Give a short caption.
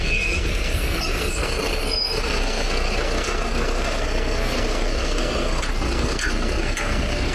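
City street traffic: a steady rumble of vehicle engines and tyres.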